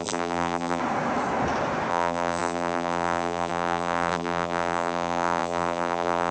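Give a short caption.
Steady outdoor rushing noise at an even level, with a couple of faint clicks.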